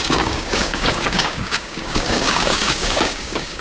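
Mountain bike riding down a wet, muddy forest trail: tyre noise on the sloppy dirt with irregular clicks, knocks and rattles from the bike over the bumps.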